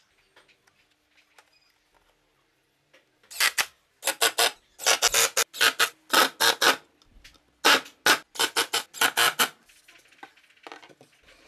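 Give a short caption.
Cordless impact driver driving screws into plywood.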